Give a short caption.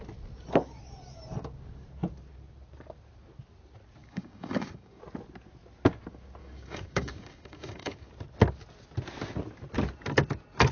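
Metal hand tools and sockets clinking and knocking as they are handled.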